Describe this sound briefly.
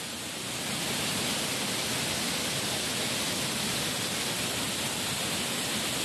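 Waterfall rushing.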